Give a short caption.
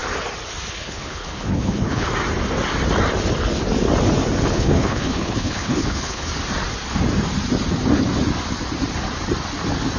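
Wind rushing over the camera microphone while riding downhill on a snowboard, mixed with the board sliding and scraping over the snow.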